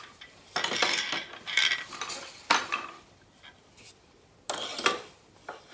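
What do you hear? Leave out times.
Scattered clicks and clacks from a wooden SAORI loom in short, irregular clusters, as the warp is loosened with a lever, advanced and tightened again, and shuttles are picked up and set down.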